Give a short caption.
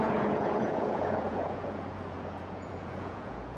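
Street traffic noise.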